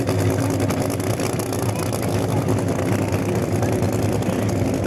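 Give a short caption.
Drag-racing funny car engines running steadily at idle, a deep even engine note with no full-throttle launch.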